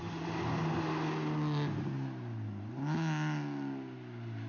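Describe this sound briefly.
A race car's engine revving hard through a cone slalom, the pitch climbing and dropping again and again as the driver goes on and off the throttle.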